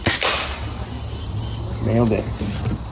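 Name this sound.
BB gun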